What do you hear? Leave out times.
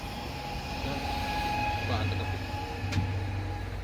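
Chairlift running: a steady low rumble.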